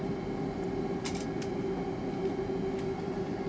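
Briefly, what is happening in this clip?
Steady engine and airflow noise inside the cabin of a Boeing 767-300ER descending on approach.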